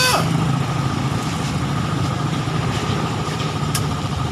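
Motorcycle tricycle engine idling steadily, with a single sharp click about four seconds in.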